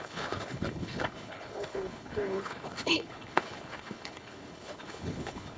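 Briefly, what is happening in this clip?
Soft, scattered hoof steps and shuffling of a horse on dirt footing.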